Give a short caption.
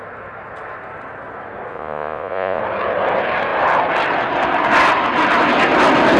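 HAL Tejas fighter's single GE F404 turbofan.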